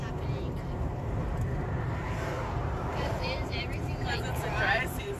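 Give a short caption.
Steady low road and engine rumble inside a moving car, with indistinct talking over it.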